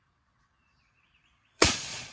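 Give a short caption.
Small birds giving a few short, faint rising chirps.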